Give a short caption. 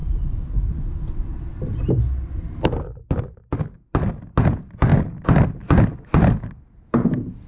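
A hammer striking a hammer-type lug crimper to crimp a battery-cable splice.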